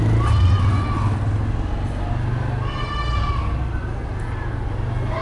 Soundscapes > Urban
In front of a school in Zanzibar City
School break in Zanzibar City. Many schoolchildren are calling out at once, the busy street can be heard, and it is windy. Recorded with an Olympus LS-14.
students, ambience, people, atmos, Africa, city, street, traffic, field-recording, school, cars, atmosphere